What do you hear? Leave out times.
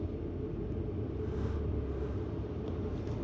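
Steady low rumble of a double-decker bus's engine and running gear, heard from inside the upper deck.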